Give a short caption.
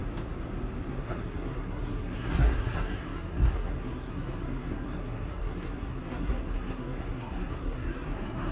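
R188 subway train with Bombardier MITRAC propulsion running: a steady low rumble of wheels and car noise.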